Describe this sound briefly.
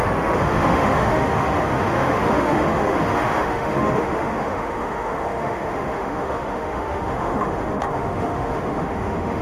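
Sea surf washing and breaking over the rocks just below, swelling and easing, with wind on the microphone.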